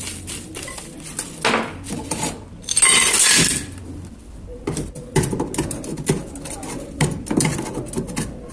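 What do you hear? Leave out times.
Handling sounds from small metal oil-lamp parts on a wooden workbench: scattered clicks, taps and scrapes.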